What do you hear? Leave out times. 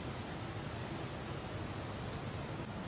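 Crickets chirping in a steady, fast-pulsing high trill.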